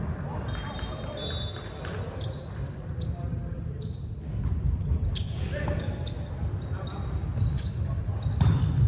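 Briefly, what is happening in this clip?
Volleyball play in a large gymnasium.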